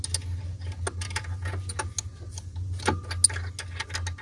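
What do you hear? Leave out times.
Irregular sharp clicks and clinks, like small metal parts knocking together, over a steady low hum.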